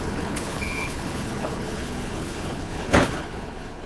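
Steady low rumble of a Wright StreetLite DF single-deck bus running, heard from inside the saloon. A faint click comes about half a second in, a short high beep near one second, and a sharp thump, the loudest sound, a little after three seconds.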